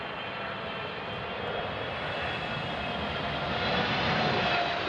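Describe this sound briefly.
Boeing 777-300ER airliner's jet engines on final approach, passing low overhead.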